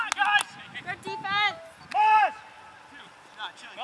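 Men shouting during an ultimate frisbee point: several short calls, one wavering, with the loudest shout about two seconds in. A few sharp clicks come right at the start.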